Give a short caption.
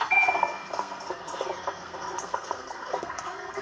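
Water running from a countertop water dispenser into a cup.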